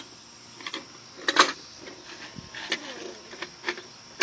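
Plastic toy trucks clicking and knocking against each other and the wooden deck boards as a child plays with them: a handful of sharp separate knocks, the loudest pair about one and a half seconds in.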